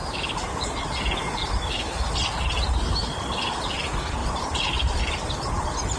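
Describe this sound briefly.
Several wild birds chirping and calling in forest.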